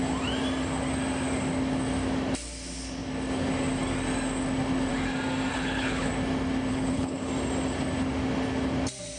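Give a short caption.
Steady machine hum and whir from a robotic CNC machining cell, with a few faint rising whines.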